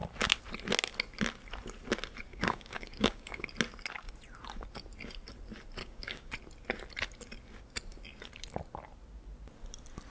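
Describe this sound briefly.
Close-miked crunching and chewing of a small chocolate-coated ice cream bite, its hard chocolate shell cracking between the teeth.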